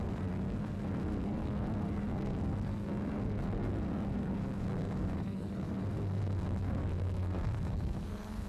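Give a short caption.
DJI F450 quadcopter's motors and propellers running with a steady hum in flight, picked up by the camera mounted on the frame, with wind buffeting the microphone.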